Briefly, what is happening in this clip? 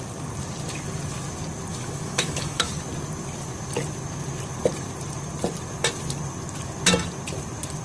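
Courgette and tomato curry sizzling steadily in a pot while a wooden spatula stirs it, with scattered clicks and scrapes of the spatula against the pot.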